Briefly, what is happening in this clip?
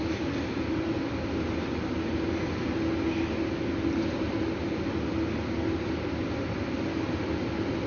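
Steady machine hum with a low droning tone, the ventilation system of an indoor pool room running.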